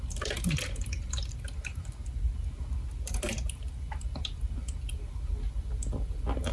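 Water trickling from a plastic cup into a tumbler's narrow fill hole: faint, scattered drips and small clicks over a low steady hum.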